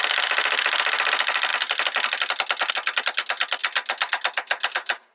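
Wind-up chattering teeth toy clacking and walking on a tabletop, a rapid plastic clatter that slows as its spring runs down and stops about four and a half seconds in.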